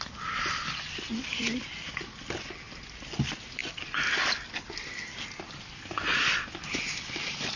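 Strawberry leaves rustling as a hand moves through the plants: a few short, faint brushing sounds, the clearest about four and six seconds in.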